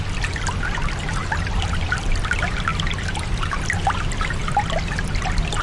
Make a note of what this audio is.
Streamlet (extremely subtle,soft & magical)
At the National Park of Germany. Normalized +6db.
magical-streamlet, subtle-streamlet, soft-streamlet, streamlet